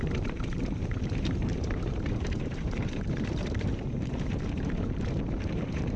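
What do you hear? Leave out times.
Wind buffeting the microphone of a chest-mounted action camera on a fast mountain-bike descent, over the tyres rolling on rough dirt and stones and a constant light clatter of the bike over the bumps.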